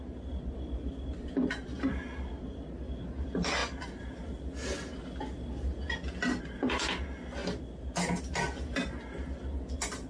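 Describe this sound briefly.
Chopsticks and a serving spoon clinking against a metal pot and ceramic bowls as noodles are lifted and served.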